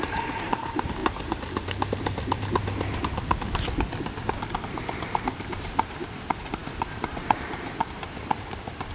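Hoofbeats of a gaited pinto pony being ridden at a fast rack on a dirt track: quick, even clip-clop in a steady rhythm.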